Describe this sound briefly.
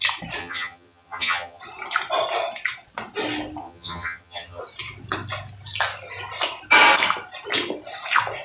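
A person eating fried rice and chilli chicken by hand: irregular wet chewing and mouth clicks, with the squish of fingers mixing rice on a steel plate.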